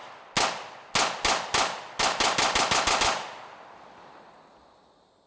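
HK SP5K 9mm semi-automatic pistol fired from the hip: about a dozen loud shots, the first five spaced out over two seconds, then a quick string of about eight. The echo fades away over about two seconds after the last shot.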